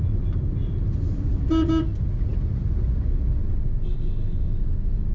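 Steady low rumble of a car driving, heard from inside the cabin, with one short vehicle horn toot just under two seconds in.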